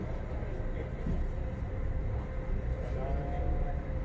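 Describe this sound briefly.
MTR M-Train electric multiple unit moving through a station, heard from inside the car by the doors: a loud, steady low rumble of motors and wheels on rail.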